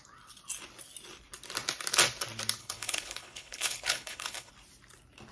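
Potato chip bag crinkling and rustling as a hand rummages inside it for chips, with scattered sharp crackles, the loudest about two seconds in.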